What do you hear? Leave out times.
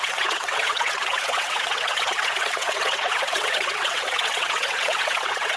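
Stream flowing over a shallow, rippled bed: a steady rush and trickle of running water.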